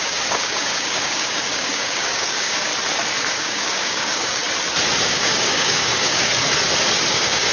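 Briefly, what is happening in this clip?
Steady rush of running water from the Bigăr waterfall and its shallow stream, running low.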